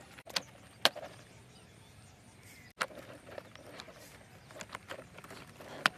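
Irregular sharp clicks and taps of hard plastic, about seven in all, as a toy stunt motorcycle is handled, the loudest about half a second in, over a low steady background hiss.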